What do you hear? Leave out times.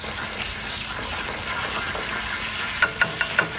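Cooking oil heating in an aluminium pot on a portable gas stove, with wooden chopsticks held in it to test the heat: a steady sizzle that grows louder as the oil gets hot.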